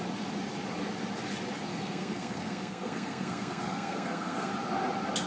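Steady running noise of a moving passenger train heard from inside the carriage, with a short high hiss near the end.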